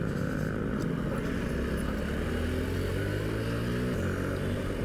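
Motorcycle engine running under way, its pitch climbing slowly and then dropping sharply about four seconds in, over a steady rush of wind noise.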